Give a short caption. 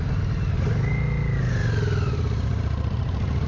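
Yamaha Virago V-twin motorcycle engine running at cruising speed under wind rush, heard from the rider's seat.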